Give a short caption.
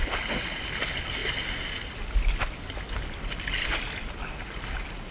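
Hooked coho (silver) salmon thrashing and splashing at the surface of shallow river water.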